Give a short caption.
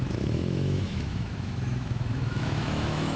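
Motorcycle engine revving and accelerating, its pitch rising and falling again and again, heard in several spliced-together passes with abrupt changes at each cut.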